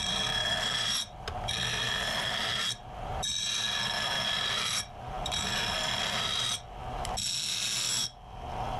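A hand file rasping along the edges of steel flat bar to take off the sharp edges. It goes in about six even strokes of a second or more each, with short breaks between them.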